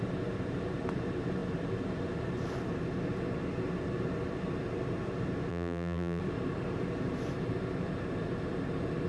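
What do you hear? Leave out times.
Steady drone of a stationary car idling, heard from inside its cabin.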